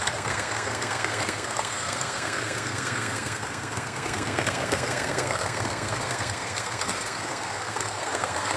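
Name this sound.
model train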